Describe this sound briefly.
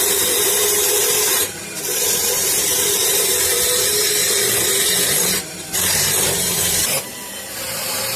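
Wood chisel cutting a spinning spruce blank on a homemade lathe driven by a washing machine motor: a continuous scraping rasp over the motor's steady hum.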